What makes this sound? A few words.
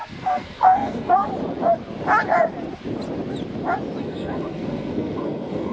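dog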